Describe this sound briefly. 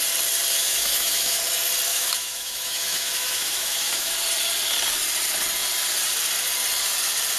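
iRobot Roomba robot vacuum running on a hardwood floor: a steady whir of its vacuum motor and brushes with a faint whine.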